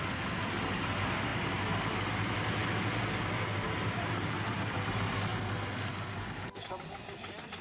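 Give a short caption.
Several tractor engines running and idling together in a steady low drone, with people's voices over them.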